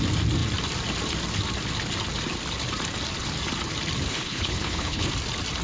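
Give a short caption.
Heavy rain falling on paving.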